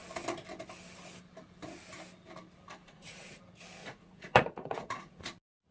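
Aerosol hairspray can sprayed in several short hissing bursts, one lasting about a second. Later comes a loud sharp knock followed by a few smaller clicks.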